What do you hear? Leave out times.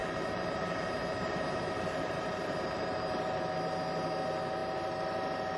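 Bell 206 JetRanger helicopter heard from inside the cabin in flight: the Allison 250 turboshaft's steady whine of several held high tones over a constant rush of rotor and airflow noise.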